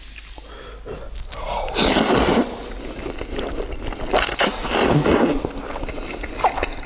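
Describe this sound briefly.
Close-miked eating: chewing and smacking on braised pork belly and wide flat noodles.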